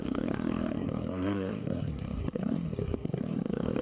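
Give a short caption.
KTM 305 SX-F dirt bike with an HT Racing big-bore kit, a single-cylinder four-stroke, ridden hard off-road, its revs rising and falling constantly through the gears and corners, with scattered sharp clicks from the trail.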